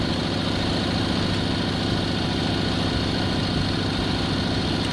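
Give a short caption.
Vehicle engine running steadily while driving along a country road.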